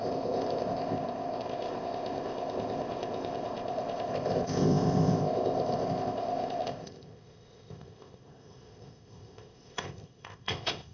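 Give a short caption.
A bench pillar drill runs with a Forstner bit boring a flat-bottomed hole into a wooden block held in a drill-press vise.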